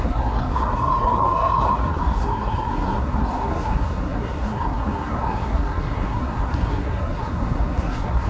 Mihaylovsky garden, Saint-Petersburg, Russia - Mihaylovsky garden. Church service near Savior on Blood
SPb Sound Map project
Recording from SPb Sound Museum collection
Sankt-Peterburg, Russia